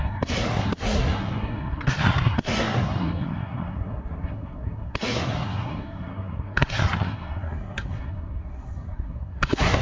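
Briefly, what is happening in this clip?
Aerial fireworks shells bursting in a steady barrage.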